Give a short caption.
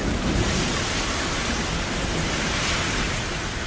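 Torrential rain pouring down with thunder rumbling low underneath.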